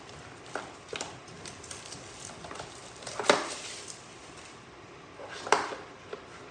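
Rustling and crinkling as clear plastic shrink wrap is pulled off a cardboard album box, with a few sharp knocks and taps as the box is handled on a wooden floor; the loudest knocks come a little before the middle and again near the end.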